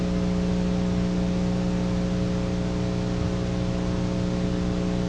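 Steady electrical mains hum under a constant hiss, with no other sound.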